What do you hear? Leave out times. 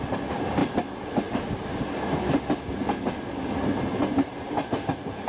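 Express passenger train running at speed, heard from a window of the moving train: a steady loud rumble of wheels on rails, broken by frequent irregular clicks and knocks of the wheels over the track.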